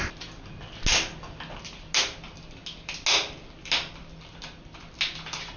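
Clear plastic packaging being peeled open and handled: a few sharp plastic cracks and snaps about a second apart, with faint crinkling of the seal film between them.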